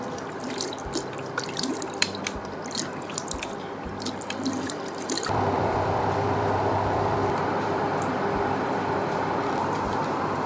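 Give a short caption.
Bathroom tap running into a sink, with drips and splashes as water is cupped in the hand and splashed on the face.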